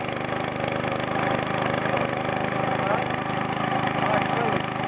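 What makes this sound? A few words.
rototiller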